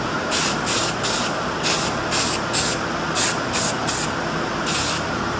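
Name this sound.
spray can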